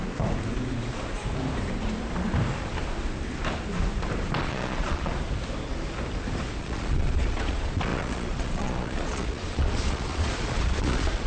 Sanssouci, Potsdam, Germany - walk
slow walk through rooms with different kind of wooden floors and parquet, aroundgoers and their steps, whisperings, plastic raincoats and plastic bags for umbrellas
Brandenburg-Südwest-Südost, Brandenburg, Deutschland